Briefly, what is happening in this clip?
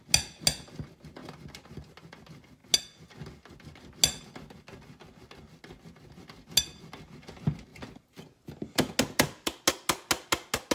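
A block of marbled cheese is grated on a stainless steel box grater over a plate: uneven scraping strokes with a few sharp clinks.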